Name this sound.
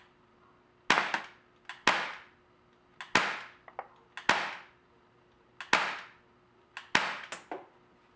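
BB pistol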